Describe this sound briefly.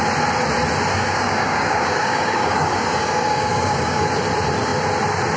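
A Budapest Millennium Underground (M1) car running at speed through the tunnel, heard from inside the car: a steady rumble of running gear with a steady whine over it.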